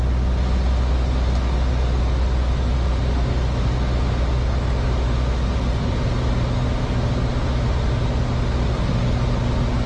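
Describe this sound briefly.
Piper Warrior's four-cylinder Lycoming piston engine and propeller droning steadily, heard inside the cockpit, over a hiss of wind.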